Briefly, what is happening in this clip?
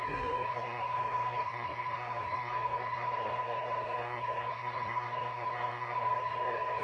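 Thunderpole T800 CB radio's speaker giving a steady test tone from a signal generator, half buried in receiver hiss. This is a very weak signal of about 0.3 microvolt, heard while the receiver's front end is being tuned for best sensitivity.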